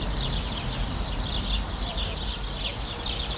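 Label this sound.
birds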